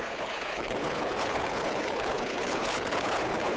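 Helicopter lifting off close by: a loud rushing roar of rotor downwash buffeting the microphone over the rotor and turbine noise, growing louder about half a second in.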